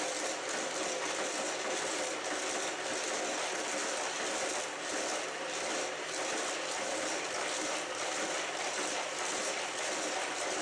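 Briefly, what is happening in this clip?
Motorized boosters of Hot Wheels Criss Cross Crash track sets whirring steadily, with die-cast cars clattering through the plastic loops and knocking together in the crash zones: constant rapid clicking and clacking over the motor hum.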